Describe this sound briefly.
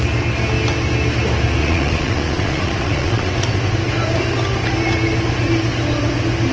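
Handling noise from a pneumatic vertical grinder being assembled, with small knocks and clicks of the metal tool and its side handle against a table over a steady low hum.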